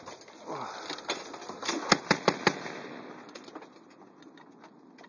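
Mk19 40 mm automatic grenade launcher firing a short burst: a quick run of sharp shots, about five a second, around two seconds in.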